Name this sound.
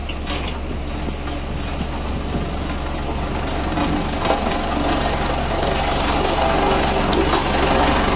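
road roller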